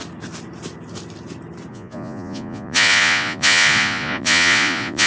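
Staged gunfire in a homemade war film: four loud shots about 0.7 s apart, starting about three seconds in, each a sharp crack that trails off in a hiss. Before them, light crackling of feet in dry leaves.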